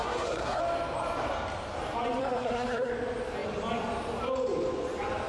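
Indistinct man's voice, in the manner of a race announcer over a public-address system, echoing in a large hall so that the words cannot be made out.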